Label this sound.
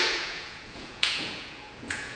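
thump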